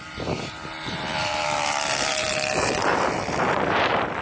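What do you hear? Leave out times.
The twin-cylinder four-stroke nitro engine of a large RC Piper Cub model flying past.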